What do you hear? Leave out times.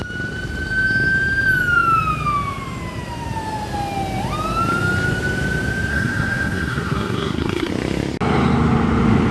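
A siren wails, rising and falling several times over an engine running.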